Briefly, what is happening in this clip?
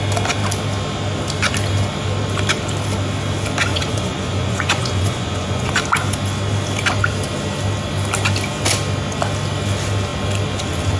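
Pastry brush dabbing syrup onto a soft sponge cake and knocking against a plastic tub, giving faint scattered taps and clicks over a steady low hum in the room.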